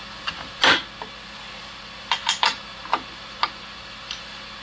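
Metal clicks of a hand tool working a bolt on a Frankford Arsenal X-10 reloading press as the bolt is tightened: one sharp, loud click about a second in, then a scatter of lighter, irregular clicks.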